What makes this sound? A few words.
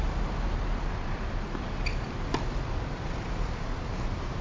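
tennis ball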